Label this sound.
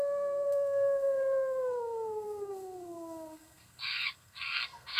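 howl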